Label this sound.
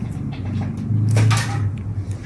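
extraction tool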